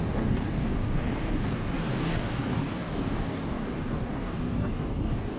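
Small surf waves running up the beach and washing back: a steady rushing hiss that swells briefly about one and a half seconds in, with wind rumbling on the microphone.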